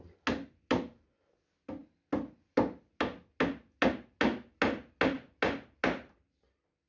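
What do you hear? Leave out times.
Rubber mallet striking a wooden dowel to drive it into a hole in a wooden chair leg to repair a break.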